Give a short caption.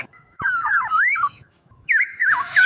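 Black-naped oriole calling.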